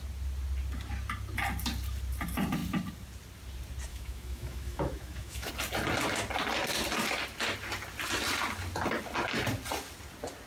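Plastic bottles, caps and a funnel being handled on a table: scattered clicks, taps and rattles, busiest in the second half, over a low steady hum.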